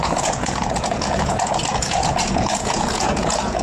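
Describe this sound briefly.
Many shod horses walking on stone paving, their hoofbeats clip-clopping and overlapping in a dense, irregular patter.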